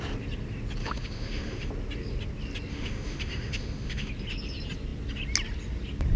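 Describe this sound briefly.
Birds chirping and calling in short, scattered notes over a steady low rumble.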